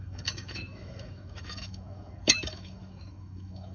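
Two metallic clinks of loose steel tools or parts under a truck, each ringing briefly: a lighter one about half a second in and a sharper, louder one about two and a half seconds in.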